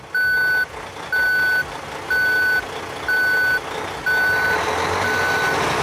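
Truck reversing beeper sounding a steady single-pitch beep about once a second, while the truck backs up. The rumble of the truck grows louder in the second half.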